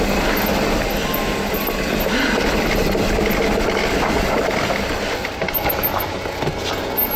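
Electric mountain bike riding a dirt forest trail: steady rumble of tyres over the ground, with scattered knocks and rattles from the bike, easing off somewhat in the second half.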